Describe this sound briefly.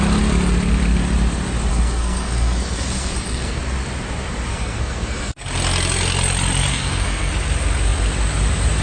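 Heavy trucks driving past one after another: diesel engines running with tyre noise, a low rumble that swells as each passes.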